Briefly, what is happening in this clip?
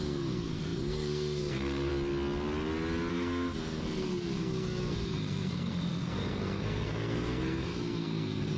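YCF SM 190 Daytona pit bike's single-cylinder four-stroke engine revving hard, its pitch climbing and falling back again and again as the bike accelerates out of corners and slows into them, heard from on the bike.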